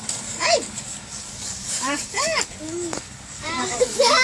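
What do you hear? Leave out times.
Young children's voices at play in the snow: short calls, shouts and squeals, scattered through the whole stretch.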